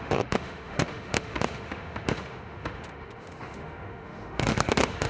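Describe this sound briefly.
Aerial firework shells bursting: a rapid, irregular series of sharp bangs and crackles.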